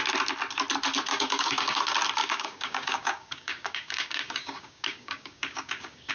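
Typing on a Thermaltake Meka G-Unit mechanical keyboard with Cherry MX Black linear switches: a fast, dense clatter of keystrokes that thins out to sparser separate presses about halfway through.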